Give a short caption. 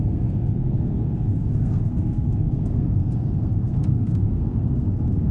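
Steady low rumble inside the cabin of an Airbus A350-900 in flight after take-off: its Rolls-Royce Trent XWB turbofan engines and the airflow heard from a seat by the wing, with a faint steady hum above it.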